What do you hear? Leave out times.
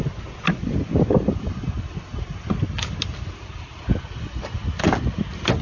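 Plastic fuel filler door on an SUV being swung shut and pressed closed: several sharp clicks and taps.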